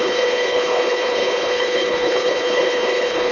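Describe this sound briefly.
Helicopter in a steady hover, its turbine and rotor noise a constant whine over an even hiss.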